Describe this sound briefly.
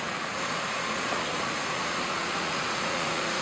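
Cat 324E hydraulic excavator running on a demolition site, its sorting grab working through broken masonry.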